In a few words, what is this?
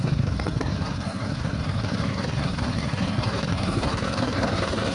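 road traffic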